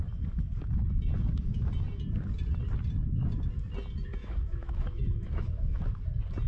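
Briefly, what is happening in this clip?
Cowbells on grazing cattle clanking lightly, over a steady low rumble of wind on the microphone.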